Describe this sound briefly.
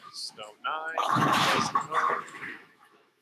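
Bowling balls rolling down lanes and pins crashing, several times in quick succession, mixed with excited voices and yelps.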